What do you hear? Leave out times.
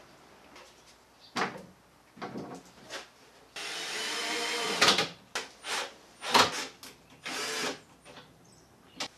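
Wooden boards knocking and clattering as a plywood shelf is handled and fitted.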